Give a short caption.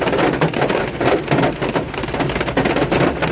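Rain falling on a car's roof and windshield, heard from inside the car: a dense, steady patter of drops.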